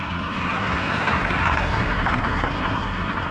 Sound effects > Vehicles
a combustionengine car driving by
car, driving